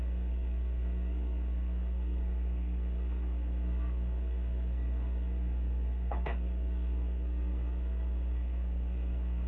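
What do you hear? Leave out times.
Steady low electrical hum, unchanging throughout.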